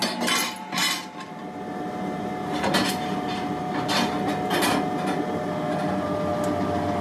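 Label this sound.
punch press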